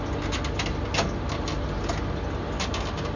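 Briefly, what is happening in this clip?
Irregular sharp clicks and taps of a thin tool prying and snapping at the plastic inner frame of a microwave oven door.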